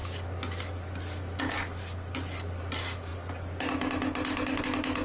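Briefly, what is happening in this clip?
Metal spatulas scraping and tapping on a stainless steel pan while working rolled ice cream, over a steady low hum.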